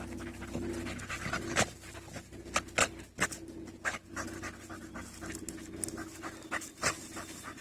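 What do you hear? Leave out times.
Beagles panting hard.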